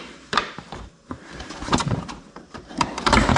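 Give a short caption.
Plastic side plate being handled and fitted onto a trolling motor's composite quick-release bracket: irregular knocks, clicks and rubbing.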